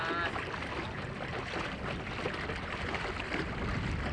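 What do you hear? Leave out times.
Small fishing boat under way: a steady rumble of wind buffeting the microphone, with water splashing and slapping against the hull throughout.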